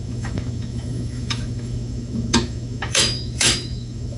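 Click-type torque wrench clicking as it reaches its set torque on a turbo pedestal bolt: a couple of light clicks, then two sharp metallic clicks about half a second apart, over a steady low hum.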